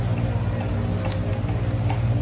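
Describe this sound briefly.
A sheet of origami paper being opened out and pressed flat by hand on a cloth-covered table: faint paper rustles and light ticks over a steady low hum.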